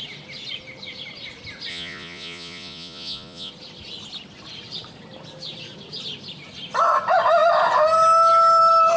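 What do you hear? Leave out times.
Small songbirds chirping continuously.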